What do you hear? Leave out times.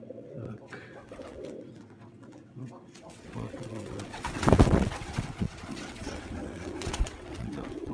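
Many domestic pigeons cooing together in a small enclosed loft, a steady overlapping murmur of low calls.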